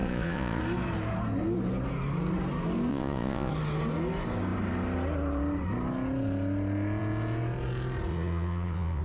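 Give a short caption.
A drift car's engine heard from inside the cabin, revving up and down again and again through a drift run.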